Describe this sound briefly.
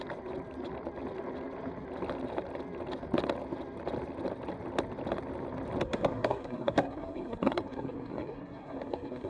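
E-bike tyres rolling uphill over a loose gravel and stone track: a steady crunching rumble with frequent sharp knocks and rattles as the wheels hit stones.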